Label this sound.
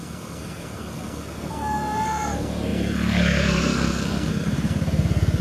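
monkey, vehicle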